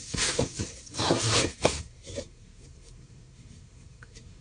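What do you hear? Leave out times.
Marker pen scratching along a plastic French curve ruler on pattern paper, with the ruler sliding and being shifted on the paper.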